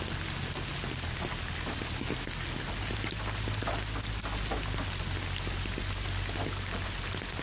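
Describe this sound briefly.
Steady rain falling.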